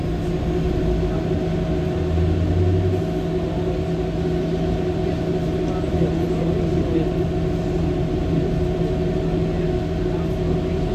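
Mercedes-Benz O405N2 low-floor city bus driving, heard from inside the passenger cabin: a steady diesel engine drone over road and tyre rumble.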